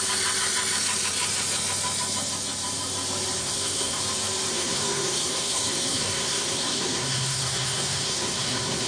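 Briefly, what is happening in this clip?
A loader's engine running.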